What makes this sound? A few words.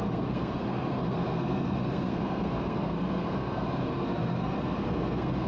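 car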